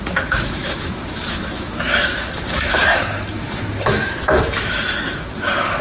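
Cutlery clinking and scraping on a plate while the cooked chicken is served, with small clicks and one sharper knock about four and a half seconds in.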